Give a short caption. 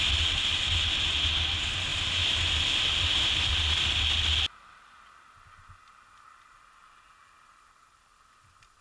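Wind rushing and buffeting over a helmet-mounted action camera on a motorcycle at speed.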